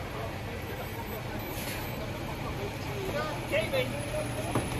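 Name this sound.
vehicle engine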